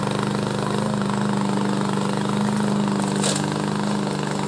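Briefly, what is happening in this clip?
Kohler Command Pro gasoline engine of a remote-control slope mower running steadily under load as it climbs a steep slope.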